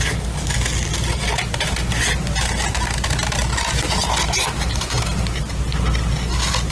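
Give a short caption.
Small craft scissors (Stampin' Up Paper Snips) faintly snipping through cardstock, in short, irregular cuts.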